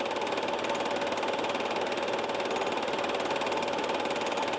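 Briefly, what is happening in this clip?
Film projector running steadily, its motor and mechanism making a continuous mechanical noise with a few steady tones.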